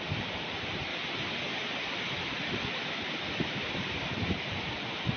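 Waterfall: a steady rush of whitewater pouring over rock.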